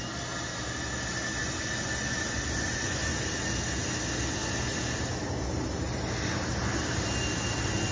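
Compressed air hissing steadily through the control valve of a 5-ton Vevor air spring jack as its three-stage bellows inflate under a truck axle, lifting the load; the hiss grows slowly louder.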